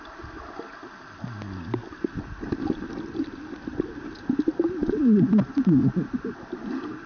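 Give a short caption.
Sound picked up with the phone's microphone under water: muffled gurgling and sloshing over a steady hiss.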